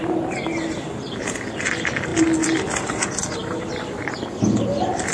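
A cat crunching dry kibble from a dish: faint, irregular crunches.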